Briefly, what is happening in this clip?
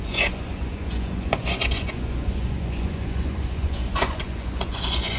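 Kitchen knife cutting pre-boiled octopus tentacles on a slate board: a few short scrapes and taps of the blade against the stone, over a low steady hum.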